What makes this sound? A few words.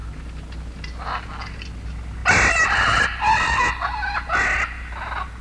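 animal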